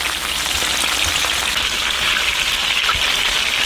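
Flour-coated raccoon pieces frying in hot oil in a cast-iron skillet: a steady sizzle with small crackling pops of spattering oil.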